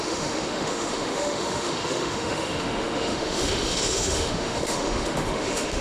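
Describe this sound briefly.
Steady rumble of a passing train, with faint high squealing tones above it.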